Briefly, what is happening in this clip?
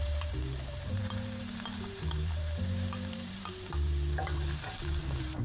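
Diced carrot, shallot and sausage sizzling in oil in a nonstick frying pan, stirred with a wooden spoon that clicks and scrapes against the pan many times.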